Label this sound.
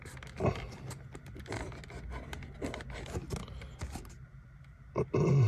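scratch-off ticket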